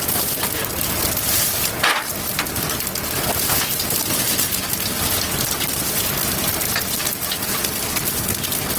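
Water splashing in a steady patter of many small, sharp splashes, as live pilchards churn and flip in the water, with one louder splash about one and a half seconds in.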